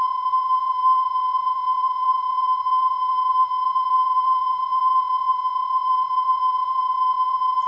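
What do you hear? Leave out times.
Broadcast line-up test tone.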